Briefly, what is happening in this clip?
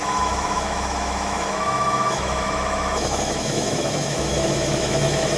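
Proxxon PD 250/e mini lathe running, its spindle motor humming steadily.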